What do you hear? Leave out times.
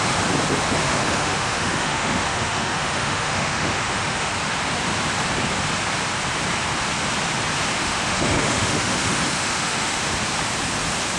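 Pacific surf washing onto a sandy beach, a steady rush of noise without a break.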